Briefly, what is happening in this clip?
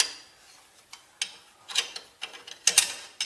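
Metal clicks and clinks of a hand wrench working the bolts on a steel spindle bracket: an irregular string of sharp ticks in small clusters.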